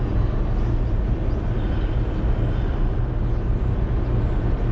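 Boat engine's low, steady rumble.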